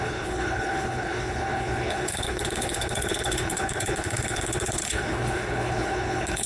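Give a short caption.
A finger run along the teeth of a small comb, making runs of fast rattling clicks.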